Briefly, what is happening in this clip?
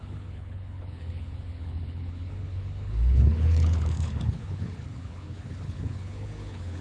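Diesel engines of a Case wheel loader and a farm tractor running under load and revving as the loader tows the tractor and its feed mixer wagon on a rope. The tractor is stuck with no traction on compacted snow.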